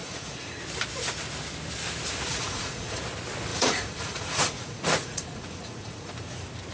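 A few short sharp knocks, the loudest about three and a half seconds in and two softer ones soon after, over a low steady room hum.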